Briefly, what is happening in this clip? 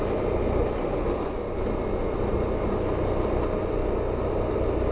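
Suzuki Burgman 400 scooter's single-cylinder engine running under way, mixed with steady wind and road noise.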